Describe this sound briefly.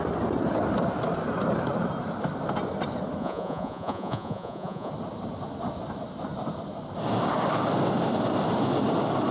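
15-inch-gauge railway carriages rolling past on the track, the wheel noise fading away.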